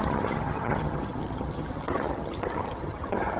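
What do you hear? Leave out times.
A 10-inch Japanese fireworks shell (shakudama).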